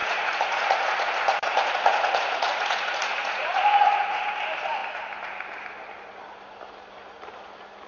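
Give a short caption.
Small audience applauding with a few calls of cheering.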